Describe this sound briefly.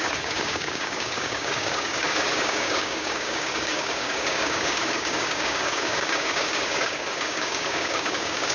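Steady rain falling on the hut's roof and the wet ground around it, a dense even patter.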